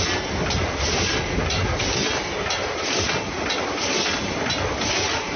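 Continuous-motion vertical form-fill-seal packing machine running, with a sharp clack about twice a second over a steady mechanical hiss and rumble.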